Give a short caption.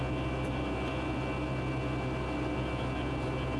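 Boeing 757-200's Pratt & Whitney PW2000 turbofan running at climb power, heard inside the cabin. A loud, steady drone with several steady whining tones over it.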